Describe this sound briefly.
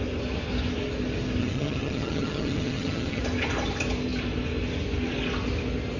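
Reef aquarium running: a faint, steady low hum from its equipment, with scattered drips and small splashes of water.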